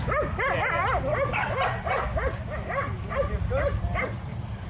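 A pack of dogs barking at once, quick overlapping barks and yips, busiest in the first couple of seconds and thinning out toward the end.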